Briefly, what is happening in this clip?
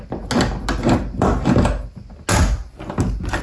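Irregular clicks, knocks and rattles of a metal door lever handle being worked loose with a screwdriver and pulled off the door.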